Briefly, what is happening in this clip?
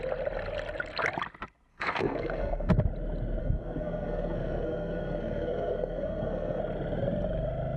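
Small outboard motor running steadily, heard through an underwater camera beside its ducted propeller: a steady drone with several held tones over churning water.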